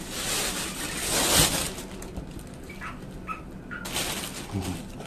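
A plastic bag rustling and crinkling while being handled, in two bursts: a longer one in the first two seconds and a shorter one about four seconds in.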